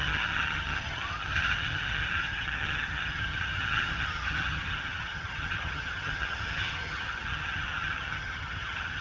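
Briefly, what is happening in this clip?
Emergency vehicle siren in a slow wail.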